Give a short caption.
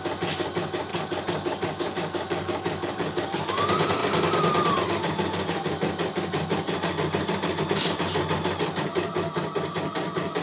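CNY E900 computerized embroidery machine stitching a design, its needle clattering in a fast, even rhythm.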